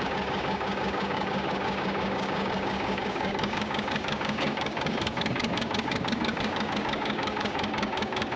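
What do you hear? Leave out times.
John Deere Model R's two-cylinder diesel engine running with a rapid, even pulse of firing beats.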